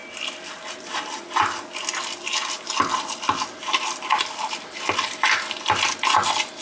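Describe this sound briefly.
Wooden spoon stirring and mashing a thick chicken breast and potato mixture in a glass container, with repeated knocks and scrapes of the spoon against the glass.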